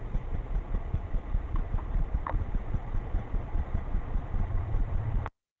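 Low, uneven rumble of wind or handling on a camcorder microphone, with faint scattered clicks and one brief sharp snap about two seconds in; the sound cuts out abruptly shortly before the end.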